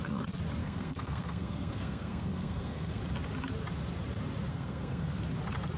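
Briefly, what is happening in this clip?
Outdoor ambience: a steady high insect drone over a low rumble.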